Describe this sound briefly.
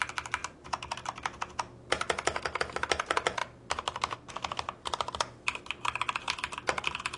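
Typing on a Redragon K617 Fizz 60% mechanical keyboard with red linear switches: a fast run of key clacks with short pauses.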